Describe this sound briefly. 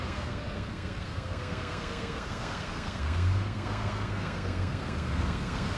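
Street traffic noise led by the low engine rumble of a shuttle bus just ahead, over an even haze of road and wind noise.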